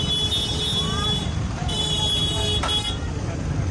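Street traffic with vehicle engines running, and a high-pitched steady tone sounding twice: once for about a second and a half, then again for about a second near the middle.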